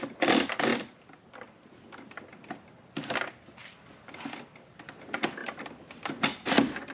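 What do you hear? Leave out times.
Irregular metal clunks, clicks and scrapes of a wood lathe's fittings being handled and locked: the tool rest and tailstock slid along the lathe bed and clamped, with the log set between centres.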